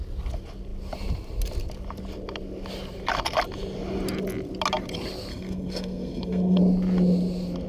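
Footsteps clambering over a pile of dry dead branches and brush: scraping and crunching, with sharp snaps of dry wood about three seconds in, around four and a half seconds in, and near the end. A steady low hum runs underneath.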